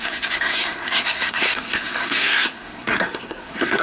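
A small cardboard colored-pencil box being opened by hand: a run of rubbing and scraping as the end flap is worked open and the pencils inside shift, lasting about two and a half seconds, then a couple of light clicks.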